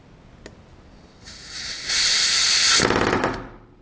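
Pneumatic rivet gun with a back-rivet set, back-riveting an aluminium stiffener to the skin: a hiss of air that grows loud about halfway in, then a short rapid hammering burst of about half a second. The owner takes this rivet for a mistake, driven where it was not over the back-riveting plate.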